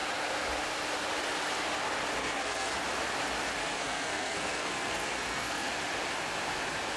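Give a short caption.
Automatic rollover car wash running.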